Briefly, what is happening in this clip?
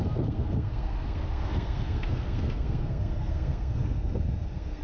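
Wind buffeting the microphone of a mountain bike on a fast downhill, mixed with the rumble of the bike rolling over the trail.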